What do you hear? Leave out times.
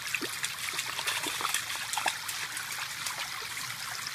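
Shallow stream trickling and running over rocks, with irregular small splashes as a Chesapeake Bay Retriever wades and paws in the water.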